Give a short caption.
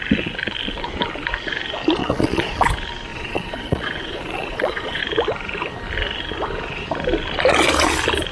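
Frogs calling in a continuous pulsing chorus.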